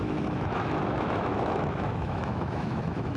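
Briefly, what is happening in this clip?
Motorcycle engine running at road speed under heavy wind rush.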